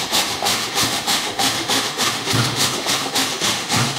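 Raw potato being grated on a stainless-steel grater: faint rasping strokes in a steady rhythm of about three a second.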